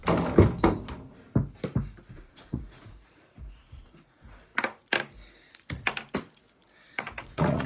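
A series of irregular knocks and rattles from small hard objects being handled close to the microphone, the loudest cluster about half a second in.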